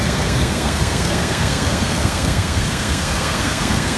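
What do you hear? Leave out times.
Heavy summer rain pouring steadily.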